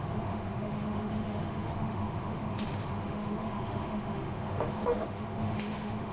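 A few clinks and knocks of kitchen utensils against dishes, the loudest a little past the middle with a short ring, over a steady low hum.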